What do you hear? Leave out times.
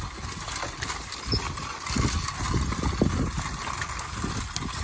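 A pair of shire horses pulling a 1940s Thomas seed drill over ploughed ground.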